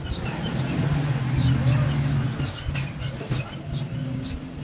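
Gas torch flame hissing as aluminium rod is melted onto a steel tube, with a low hum swelling from about one to two and a half seconds in. A bird chirps over and over in short high notes, two or three a second.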